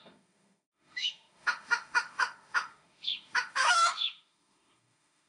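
Chicken calls: a short call about a second in, a quick run of about six clucks, another short call, then one long drawn-out call.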